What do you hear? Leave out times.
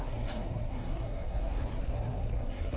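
Long freight train of container wagons running past on the next track: a steady low rumble, with sharp clicks of the wheels over the rail joints.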